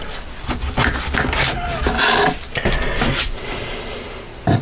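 Knife cutting through soft roasted eggplants on a wooden cutting board: several sharp knocks of the blade on the board and short slicing scrapes.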